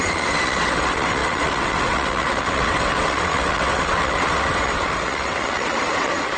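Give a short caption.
A DD51 twin-engine diesel-hydraulic locomotive's engines run steadily as it rolls slowly into the station.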